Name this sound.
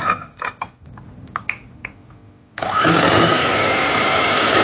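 hand mixer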